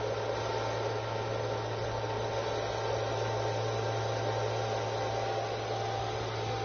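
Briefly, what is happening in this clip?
Cooling fans of rack-mounted radio amplifier units running with a steady whir over a low hum.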